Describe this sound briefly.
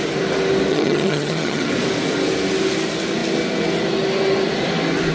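Upright vacuum cleaner running steadily with a constant motor hum as it is pushed over dirty carpet, with grit and debris crackling as they are sucked up.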